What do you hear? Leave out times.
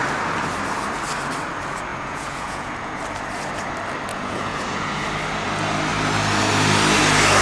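Road traffic passing close by.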